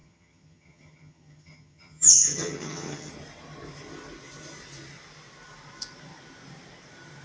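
ATLAS Excell traction elevator: a sudden loud clunk with a short high squeal about two seconds in, then a steady hum and rumble inside the cab as the car runs.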